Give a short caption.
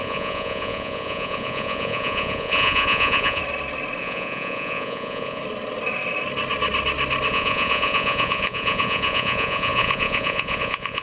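Benchtop milling machine running.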